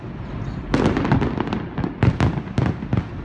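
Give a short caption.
Fireworks display.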